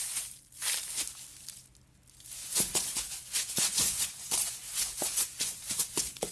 Running Footsteps on Grass
Foley recordings of running through grass and/or leaves.